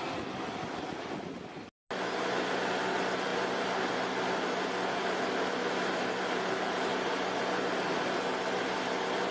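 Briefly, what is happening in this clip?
Northern Class 158 Sprinter diesel multiple units idling at a platform.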